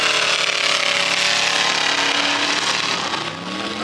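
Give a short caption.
Demolition derby car engines revving hard, their pitch rising and falling as the cars accelerate and manoeuvre.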